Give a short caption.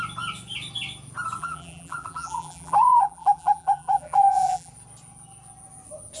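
Zebra dove calling.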